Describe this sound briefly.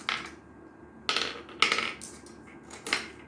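Glass marbles clicking as they are dropped one at a time into the carved pits of a wooden Gurpale board, a mancala-type game with two rows of seven pits. The clicks come irregularly, sometimes several in quick succession.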